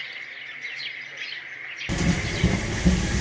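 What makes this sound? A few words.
frying pan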